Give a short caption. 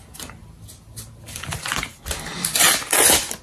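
Foil sticker packet being torn open by hand: several short rips.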